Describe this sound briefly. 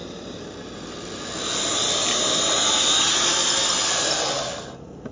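HO-scale model steam locomotive running close past the microphone.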